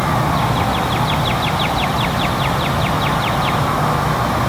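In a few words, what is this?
songbird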